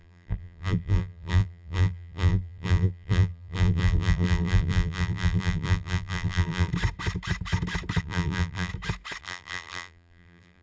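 Airsoft rifle firing: a quick string of single shots, then a long burst of rapid automatic fire lasting about six seconds, with the gun's mechanism humming under the shots.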